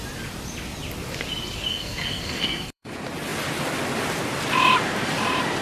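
Outdoor background noise with faint, short bird chirps. The sound cuts out for a moment about halfway through, and a few short tones come in near the end.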